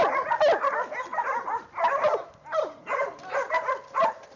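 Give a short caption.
A pack of hog dogs barking continuously at a hog they are holding at bay, many barks overlapping in a dense, loud din.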